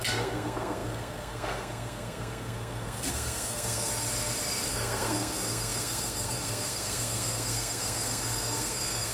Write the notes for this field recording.
Here the sound as the mash tun is getting heated. Heinerscheid, Cornelyshaff, Brauerei, Erhitzen der Maische, Hier das Geräusch, wenn der Maischebottich erhitzt wird. Heinerscheid, Cornelyshaff, chauffage de la matière, On entend maintenant le bruit de la cuve-matière qui chauffe.